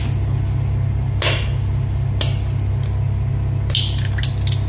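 Eggshell tapped against the rim of a stainless steel bowl and broken open: a sharp click about a second in, a fainter one a second later, and a cluster of small cracking clicks about three and a half seconds in.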